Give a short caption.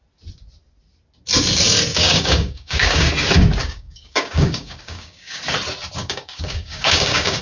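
Irregular knocks, clicks and scraping from hands and tools working at a sheet-metal breaker panel while the new aluminium service cable's conductors are fitted into the lugs.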